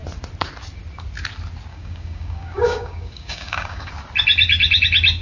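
A small bird gives a quick, even run of about ten high chirps in a second, a little past halfway through, over a faint low hum, with a few soft clicks before it.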